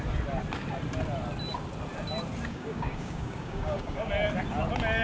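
Ballfield ambience: faint, scattered voices of players calling out over a steady low rumble, with one sharp knock about half a second in and a louder call near the end.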